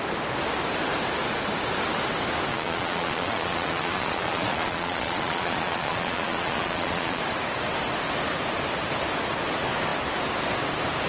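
Mountain stream cascading over boulders: a steady, even rush of whitewater.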